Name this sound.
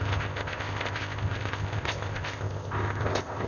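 motorcycle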